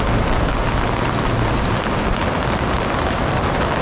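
Steady rushing noise of water, with a few short high chirps in the second half.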